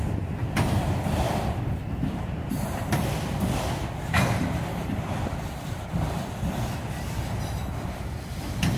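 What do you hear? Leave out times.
Freight train's autorack cars rolling past: a steady low rumble of steel wheels on rail, with a few sharp clicks along the way.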